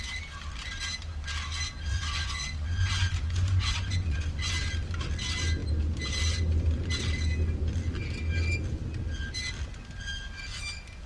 Gleisdreieck, Kreuzberg, Berlin - wind wheels, city soundscape
park behind technical museum, Berlin. ensemble of squeaking wind wheels in the trees, sound of passing-by trains, distant city sounds
(Sony PCM D50, DIY Primo EM172 array)